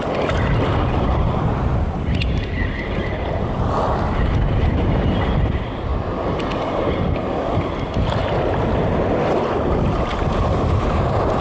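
Sea water sloshing and lapping right at the microphone, surging and ebbing every second or two, with wind buffeting the microphone.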